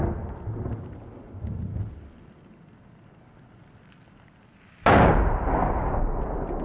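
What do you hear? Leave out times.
Blasts of an airsoft sniper-fire simulator, heard across open ground.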